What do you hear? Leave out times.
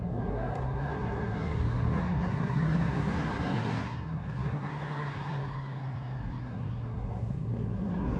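Mercedes C63 AMG's 6.2-litre V8 through an Agency Power aftermarket exhaust, heard from inside the cabin while accelerating hard through a tunnel.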